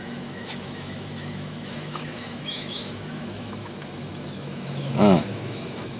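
Small birds chirping and twittering in short high phrases. About five seconds in, a brief louder sound slides steeply down in pitch.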